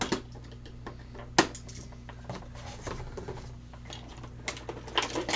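Scissors snipping the plastic tabs that hold an action figure in its clear plastic packaging tray: a few sharp separate snips. Near the end comes a louder crackle of the plastic tray as the figure is pulled free.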